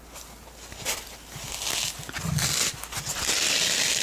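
Needle-felted wool picture being peeled off its foam felting pad: a dry ripping rustle of wool fibres pulling free of the foam. It starts faint about a second in and grows louder and more continuous toward the end.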